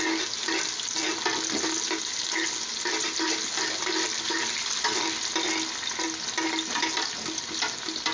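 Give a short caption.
Sliced garlic and whole spice seeds sizzling in hot oil in a metal pot, stirred with a utensil that clicks and scrapes against the pot.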